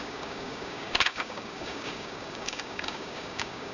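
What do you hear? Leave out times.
Paper pages being turned in a ring-bound journal.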